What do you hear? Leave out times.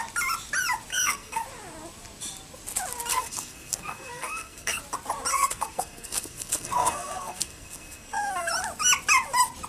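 Two-month-old toy poodle puppies whimpering and yipping in quick strings of short, high, bending cries. The cries come in bouts.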